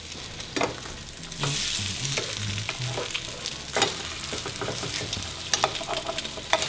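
French toast sizzling steadily in a nonstick frying pan, with a spatula scraping and clicking against the pan now and then as the slices are turned. Near the end a person starts a whistle that rises sharply in pitch.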